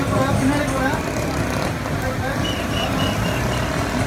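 Street traffic rumble with a crowd of voices talking over it, and a short run of high beeps near the end.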